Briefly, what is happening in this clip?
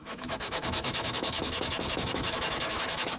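Hand sanding of filler on a fibreglass car bumper with 80-grit paper on a sanding block.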